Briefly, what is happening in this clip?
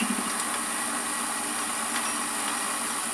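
Warco WM180 bench lathe running, its spindle turning a square aluminium block in the four-jaw chuck.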